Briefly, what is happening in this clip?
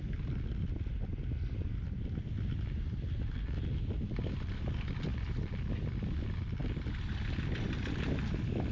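Wind buffeting the microphone and a steady rumble as a Leitner high-speed quad chairlift chair rides up the haul rope.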